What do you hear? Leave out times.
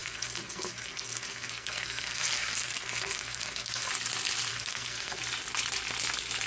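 Sesame-crusted tuna strips searing in hot oil in a nonstick frying pan, sizzling steadily and growing louder as more pieces go in. A few sharp clicks of metal tongs against the pan break through the sizzle.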